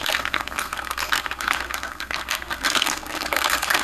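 Ice cubes clinking and rattling against a tall drinking glass as a straw stirs the iced coffee and milk: a quick, irregular run of small clicks that stops suddenly at the end.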